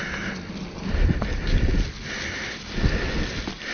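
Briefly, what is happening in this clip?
Commencal Meta HT hardtail mountain bike rolling along a dirt trail covered in dry fallen leaves: the tyres crunch through the leaves and the bike rattles, coming in irregular bursts.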